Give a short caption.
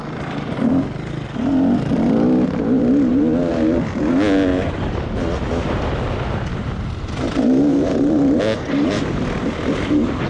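Rieju MR 300 Pro two-stroke enduro motorcycle engine under way, revving up and dropping back again and again as the throttle is worked over rough dirt trail, with scattered knocks and clatter from the bumps.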